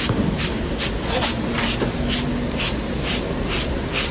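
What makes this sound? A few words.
carding knife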